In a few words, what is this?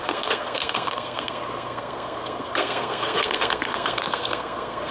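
rustling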